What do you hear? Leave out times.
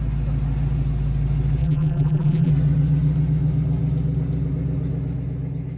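Hot rod convertible's engine running at a low, steady rumble as the car rolls slowly past, growing louder as it goes by.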